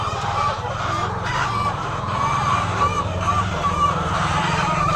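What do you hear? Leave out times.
A large flock of white laying hens calling and clucking all at once: a dense chorus of many overlapping calls, over a steady low hum.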